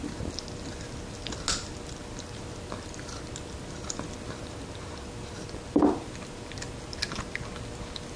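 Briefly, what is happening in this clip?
Corgi puppy chewing and crunching a raw carrot: irregular crisp crunches and clicks.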